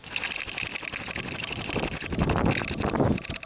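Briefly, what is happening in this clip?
Spokeshave cutting shavings from the edge of a curved wooden workpiece, with runs of scraping strokes broken by short pauses a few times.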